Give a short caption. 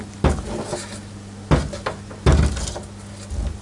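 A metal high-current clamp tapped and knocked against the pins of a burnt-out mains plug and the wooden board. It gives about ten sharp, irregular knocks as the dead flex is probed and found open circuit. A steady low hum runs underneath.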